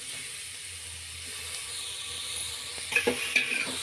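Onions and chopped tomatoes frying in oil in a metal pot, a steady sizzle. From about three seconds in, a spoon scrapes and knocks against the pot several times as the tomatoes are stirred in.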